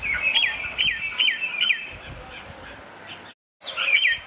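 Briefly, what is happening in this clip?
Laysan albatrosses calling during their courtship dance.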